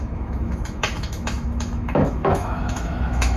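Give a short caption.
A man sipping a drink from a cup and handling it: scattered soft clicks.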